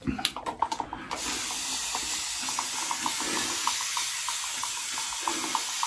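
Tap water running into a sink. It comes on about a second in after a few handling clicks, runs steadily, and is shut off abruptly just before the end.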